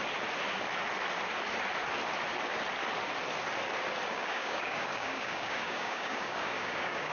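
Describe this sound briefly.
Audience applauding, breaking out suddenly and holding at a steady level.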